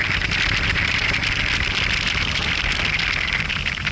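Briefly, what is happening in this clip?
Motorcycle engine running steadily while riding, its note rising and falling a little through the bends, under a steady hiss of wind and road noise.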